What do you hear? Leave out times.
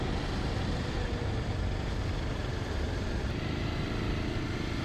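BMW G650 Xcountry's single-cylinder engine running under way.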